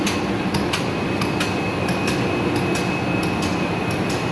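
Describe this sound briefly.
Fiber optic cable production machinery running: a steady mechanical hum with a constant high whine and a regular ticking.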